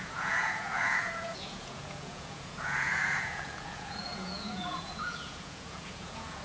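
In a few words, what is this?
crow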